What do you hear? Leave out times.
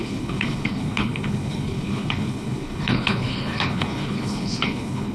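Typing on an AULA F98 Pro mechanical keyboard with transparent PC keycaps.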